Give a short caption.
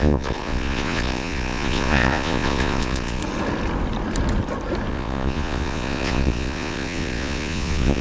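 Mountain bike riding on a dirt trail: steady rushing wind over the microphone and tyre noise, with scattered knocks and rattles of the bike over bumps.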